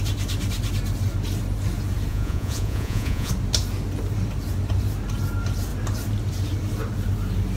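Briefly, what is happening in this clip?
Hands rubbing aftershave balm into freshly shaved skin of the face and neck, a soft skin-on-skin rubbing.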